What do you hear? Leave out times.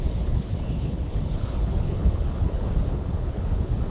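Wind buffeting the microphone with a steady low rumble, over the wash of small waves breaking on a shingle beach.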